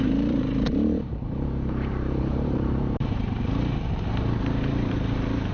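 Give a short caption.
Dirt bike engine running while riding a rocky trail, its note rising and falling with the throttle.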